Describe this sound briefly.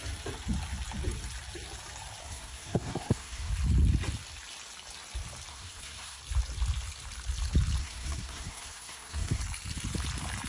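Water trickling and sloshing in a clear plastic storage tub as a large dog sits in it, water spilling over the edge onto the grass.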